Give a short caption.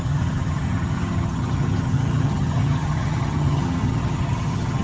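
A steady low mechanical hum.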